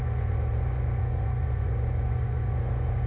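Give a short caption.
Zero-turn riding mower's engine running steadily and loudly at close range, with a deep low hum.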